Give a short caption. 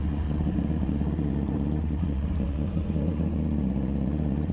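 Harley-Davidson trike's V-twin engine running steadily while riding.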